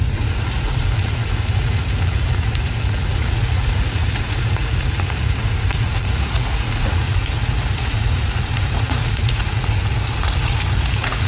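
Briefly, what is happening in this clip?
Breaded chicken wings deep-frying in hot oil: a steady sizzle with scattered sharp crackles and a few louder pops.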